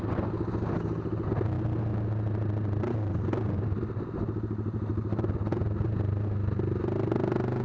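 Z200S motorcycle with an SC Project aftermarket muffler on a 51 mm elbow, its exhaust running steadily under way, the engine note climbing near the end as it accelerates.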